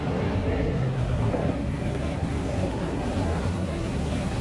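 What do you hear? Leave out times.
Slingshot race cars' small engines running as the field laps an indoor arena oval: a loud, steady, dense engine din with no single car or event standing out.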